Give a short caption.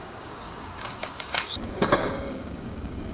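Sharp snaps from a spring-powered airsoft shotgun firing BBs at a can.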